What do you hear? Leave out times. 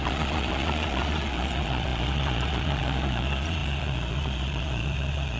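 Heavy diesel engine of earth-moving equipment running, its pitch dipping and recovering several times as the load changes.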